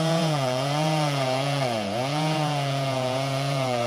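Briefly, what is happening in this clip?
Stihl two-stroke chainsaw cutting into a tree trunk, its engine pitch rising and sagging as the chain bites into the wood.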